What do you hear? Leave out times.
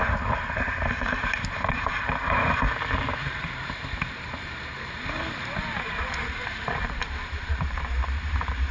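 Wind rushing over an action camera's microphone in paragliding flight, a steady low rumble.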